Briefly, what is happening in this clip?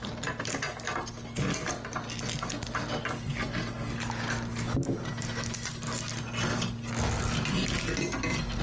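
Hands handling a pop-up headlight assembly and its wiring: light plastic and metal clicks, clinks and scrapes, over a steady low hum.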